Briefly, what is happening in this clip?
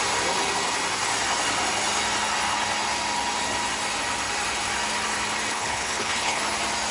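Homemade band sawmill running and sawing lengthwise through a thick slab of red hardwood: a steady machine noise with small swells in level as the blade works through the wood.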